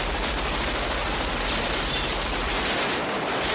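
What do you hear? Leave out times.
Sustained automatic rifle fire, with rapid shots following one another almost without a break.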